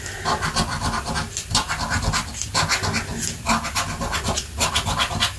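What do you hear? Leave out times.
A coin scraping the scratch-off panel of a lottery scratchcard, faint, in many short quick strokes.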